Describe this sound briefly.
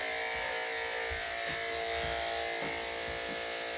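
Corded electric dog-grooming clippers fitted with a #7 blade, running with a steady hum as they clip the dog's coat.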